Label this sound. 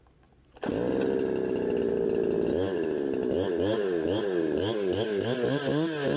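chainsaw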